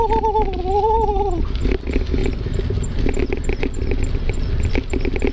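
An animal's long wavering call that sinks slightly in pitch and ends about one and a half seconds in. After it come rapid scattered clicks and knocks over a steady low rumble.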